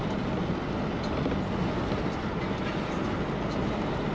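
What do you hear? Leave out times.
Steady road noise heard inside a moving car's cabin.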